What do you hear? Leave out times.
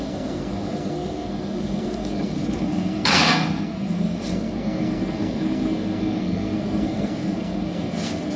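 A steady low hum in a small tiled room.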